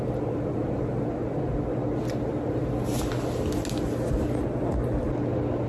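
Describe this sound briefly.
Steady low hum and hiss of room background noise.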